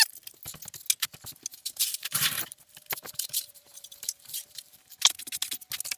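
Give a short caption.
Broom sweeping a wooden plank floor.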